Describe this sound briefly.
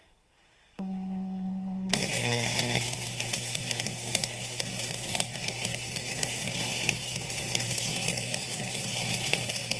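Stick (arc) welding a steel plate onto an implement frame.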